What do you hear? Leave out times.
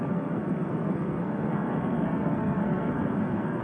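Fresh Breeze Monster two-stroke paramotor engine and propeller running steadily at cruise power in flight, an even drone with no change in pitch.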